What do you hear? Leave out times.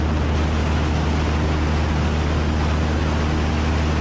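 Cessna 172's piston engine and propeller running steadily in cruise flight: a constant low drone with airflow rush over it.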